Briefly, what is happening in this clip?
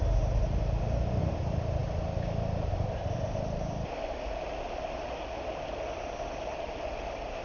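Steady outdoor ambience.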